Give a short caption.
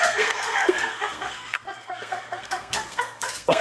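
Dogs moving about on a tile floor, with light clicks from claws and collar tags.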